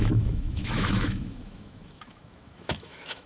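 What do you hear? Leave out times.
Manual post hole digger being driven into the ground again and again.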